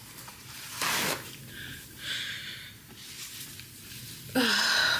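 A woman crying between sentences: a sharp, noisy breath in about a second in, then near the end a louder shaky breath out with her voice falling in pitch, like a sob.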